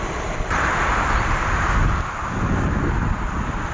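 Boeing 787-8 jet engines running, a broad rushing noise with a deep rumble and wind buffeting the microphone. About a second in it jumps louder and brighter, and it drops back after about two seconds.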